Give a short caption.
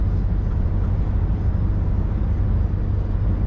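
Scania V8 530S truck under way: the V8 diesel engine runs with a steady low drone, mixed with road noise.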